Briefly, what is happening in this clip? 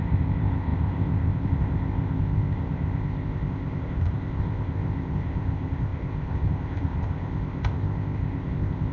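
Cabin noise of a Boeing 737-800 on final approach: a steady roar of its CFM56 turbofan engines and the airflow over the fuselage, with a faint steady whine above it.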